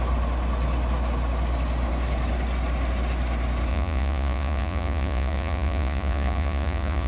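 Hydraulic excavator's diesel engine idling with a steady low drone.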